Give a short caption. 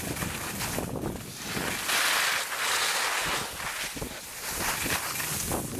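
Wind buffeting the microphone of a camera moving fast downhill.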